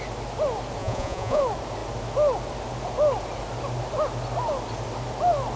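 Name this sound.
animal call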